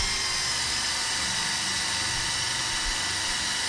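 Handheld power drill running at steady speed with a 7/32 twist bit, boring into a broken, thread-locked screw in a steel block: a high, even motor whine.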